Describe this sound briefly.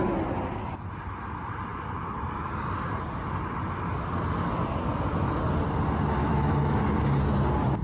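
Interstate highway traffic.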